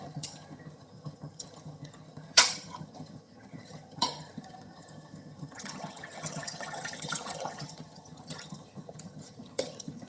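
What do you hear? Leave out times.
Kitchen work at a sink and counter: scattered sharp clinks and knocks of utensils, a can and dishes.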